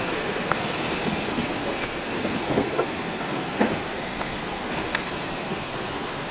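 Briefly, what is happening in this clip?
Railway coaches rolling slowly past at close range, their wheels clicking and knocking over rail joints and pointwork. Later, a diesel locomotive engine running steadily, with a faint high whine.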